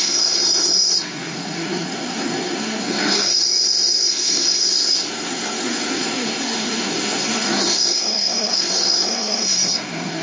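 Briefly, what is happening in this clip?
Milling machine's end mill cutting a metal workpiece in repeated passes.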